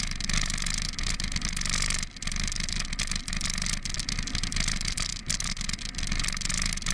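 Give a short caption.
Steady rumble and constant small rattles from a camera riding on a moving bicycle along a paved cycle path: road vibration, tyre noise and wind on the microphone.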